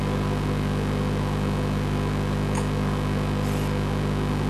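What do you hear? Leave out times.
Steady low electrical hum, even in level.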